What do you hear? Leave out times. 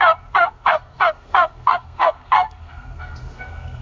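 Turkey yelping.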